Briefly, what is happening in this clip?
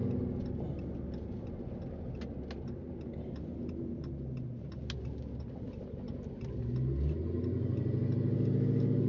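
Dodge Charger SRT Hellcat's supercharged 6.2-litre HEMI V8, heard from inside the cabin under hard acceleration.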